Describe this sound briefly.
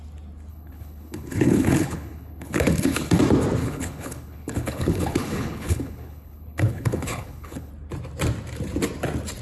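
Taped cardboard box being cut and opened by hand.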